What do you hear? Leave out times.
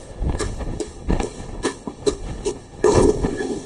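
Slotted steel ladle clinking and scraping against a steel pot as vermicelli is stirred and toasted in ghee: an irregular run of sharp clicks with a few longer scrapes.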